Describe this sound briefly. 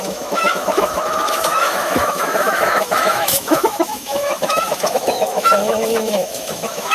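Chickens clucking, several at once.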